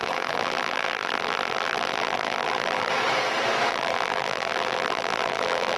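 A pack of winged outlaw dirt karts racing, their small engines together making a steady, loud engine drone.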